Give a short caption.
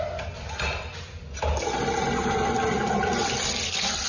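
A restroom fixture's flush.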